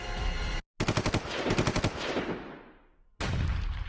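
Film-trailer soundtrack: a rising swell cuts to a moment of silence, then a rapid burst of gunshots rings away over a couple of seconds. Near the end a second loud hit starts and rings on.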